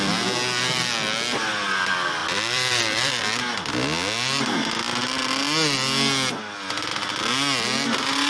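Dirt bike engine revved hard again and again, its pitch rising and falling with each blip of the throttle as the rear wheel spins and churns through deep mud. The sound briefly drops away about six seconds in.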